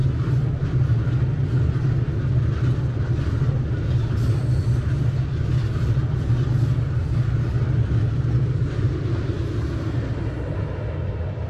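Freight train of container wagons rolling past: a steady low rumble with repeated clacks of wheels over the rails. It fades away over the last few seconds as the end of the train goes by.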